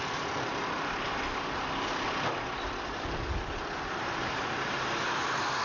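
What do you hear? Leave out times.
Heavy construction machinery working: the diesel engines of cable excavators and other site machines running steadily, a loud continuous noise with a low engine hum underneath.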